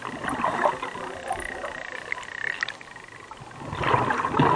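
Underwater bubbling and gurgling of a scuba diver's exhaled breath through the regulator: a burst at the start, quieter between, then a longer, louder burst of bubbles about four seconds in.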